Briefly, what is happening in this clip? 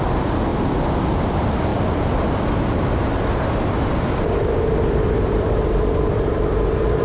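Jeep Renegade driving at a steady pace.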